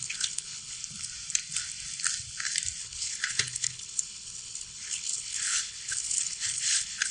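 Hands pressing, rubbing and pulling at the skin of a raw whole goose: many short, irregular sticky clicks and wet smacks of raw skin under the fingers.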